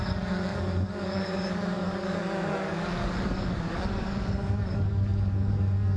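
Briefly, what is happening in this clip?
XK Detect X380 quadcopter's electric motors and propellers running, heard from its own onboard camera, the pitch wavering up and down as the throttle changes while it flies.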